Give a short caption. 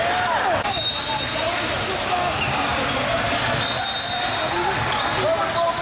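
Live sound of a basketball game in a large gym: a ball dribbling on the hardwood court under indistinct voices from players, benches and spectators, echoing in the hall, with short high squeaks now and then.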